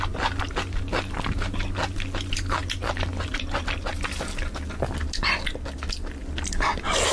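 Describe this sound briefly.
Close-miked mouth sounds of eating braised pork intestine: chewing and slurping, with a dense, irregular run of wet smacks and clicks.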